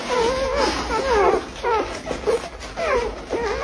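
A litter of newborn puppies whimpering and squeaking: a string of short, wavering high cries, about two or three a second, some overlapping.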